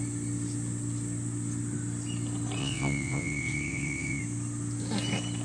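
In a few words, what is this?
hum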